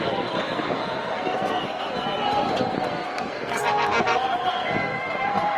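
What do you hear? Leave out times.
Many overlapping voices shouting and chanting at once: a stadium crowd reacting to a goal.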